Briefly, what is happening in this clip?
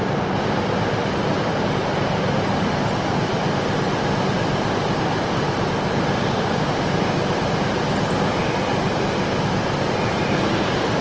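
LMS Royal Scot class steam locomotive 46115 drifting slowly into a station platform: a steady hiss and rumble, with no exhaust beats.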